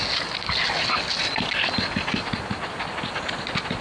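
A Labrador's claws and paws making light, irregular taps on concrete paving slabs as it steps about and walks off.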